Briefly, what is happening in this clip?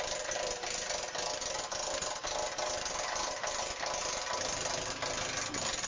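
Electric demolition hammer chiselling at the bolted joints of rusted steel mine-gallery arches, a fast continuous hammering, over a portable generator running.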